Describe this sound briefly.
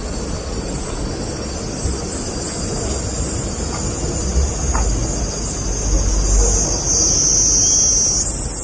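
Cicadas in the street trees.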